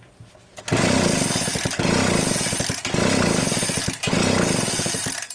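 Homelite 360 chainsaw cranked over on its recoil starter, four quick pulls in a row, each about a second long, spinning the flywheel past the ignition coil to check for spark. The ignition is still not firing as it should.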